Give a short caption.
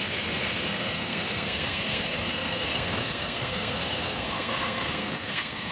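NJ Transit Multilevel bilevel coaches rolling past close by: a steady rumble under hiss and high-pitched wheel squeal.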